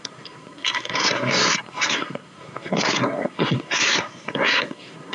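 Irregular crunching and rustling that starts about half a second in, the sound of the camera being picked up and handled as it is moved.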